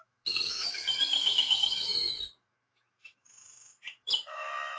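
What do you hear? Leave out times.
A run of short recorded animal calls played one after another with brief silences between them.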